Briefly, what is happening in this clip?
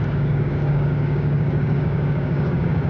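Running sound inside a KiHa 85 diesel railcar on the move: a steady rumble of wheels on rail and an underfloor diesel engine hum.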